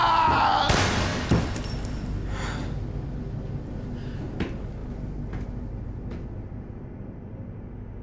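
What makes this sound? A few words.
scream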